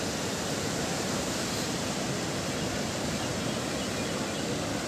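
Steady, even rush of fast-flowing river water.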